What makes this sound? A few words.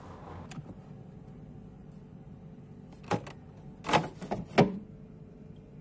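plastic container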